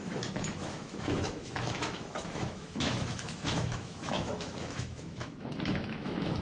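Footsteps of a person walking steadily along a disused railway tunnel's floor, a regular series of short scuffing knocks about every half second.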